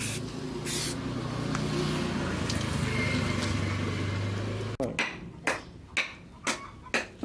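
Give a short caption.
Aerosol spray can hissing in short bursts.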